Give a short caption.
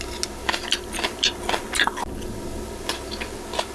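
Close-miked chewing of boiled bok choy (cải) with chopsticks: irregular crisp crunches as the stems are bitten and chewed.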